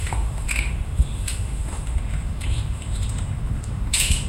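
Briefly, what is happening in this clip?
Young macaque crunching potato chips: a scattered series of short, crisp crackles.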